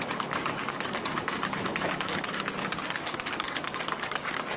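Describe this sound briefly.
Rapid, continuous clatter of several horses' hooves on asphalt as they come down the road at a fast four-beat rack.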